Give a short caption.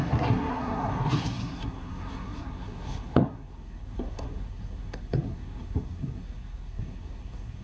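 Metal hand tools and cast-iron governor parts handled on a wooden workbench.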